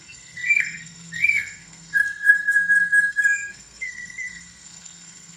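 Caged poksay (laughingthrush) singing loud whistled phrases. Two short swooping notes come first, then one long held whistle that pulses in loudness, then softer notes before it falls quiet.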